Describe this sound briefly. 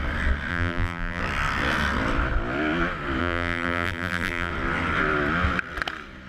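Motocross bike engine revving hard up and down through the gears, heard from the rider's helmet camera with heavy wind buffeting on the microphone.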